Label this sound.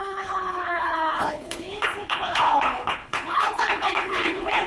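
clapping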